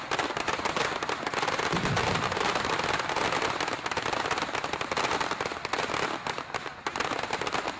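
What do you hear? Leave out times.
Firework display going off: a dense, unbroken crackle and fizz of bursting shells, with four deep booms spread through it.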